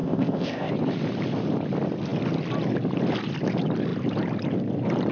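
Sea water splashing and sloshing around someone wading in, with wind buffeting the microphone.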